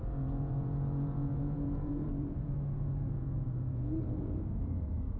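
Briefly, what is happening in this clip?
BMW car's engine heard from inside the cabin at speed on a race track. It holds a steady note for stretches and climbs under acceleration, with sharp drops in pitch at gear changes a few times, over constant tyre and road rumble.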